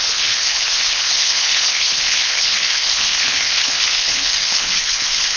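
Venison backstrap steaks sizzling in hot fat in a cast-iron skillet: a steady, even frying hiss.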